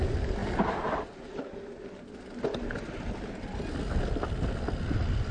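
Enduro e-mountain bike riding a rocky trail: wind rumble on the microphone and tyres running over loose stones, with scattered sharp knocks and rattles from the bike. It eases for about a second around one and a half seconds in, then picks up again.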